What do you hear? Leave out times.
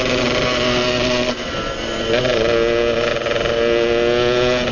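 Yamaha RX-King 135 cc single-cylinder two-stroke motorcycle under way, heard from the saddle. The engine's pitch climbs as it revs up through the gears and drops at each gear change or when the throttle closes, several times over.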